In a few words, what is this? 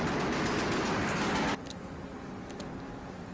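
naval gun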